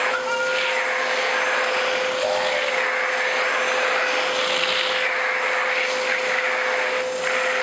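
Vacuum cleaner running steadily with a constant whine, air rushing through the hose nozzle as it is drawn through a child's long hair. The rush thins briefly near the end.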